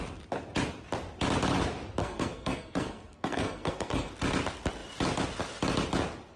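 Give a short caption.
Dragon Fireworks 'Crown of Ages' 82-shot fireworks cake firing in rapid succession.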